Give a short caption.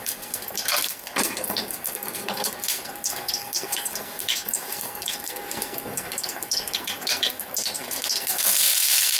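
A frying pan of oil heating on a gas burner, with scattered light clicks and knocks of the pan being handled and swirled.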